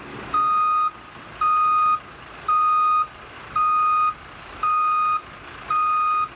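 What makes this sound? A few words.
reverse alarm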